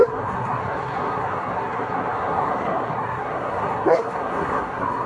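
A German shepherd dog barks twice, single short barks about four seconds apart, over a steady background noise.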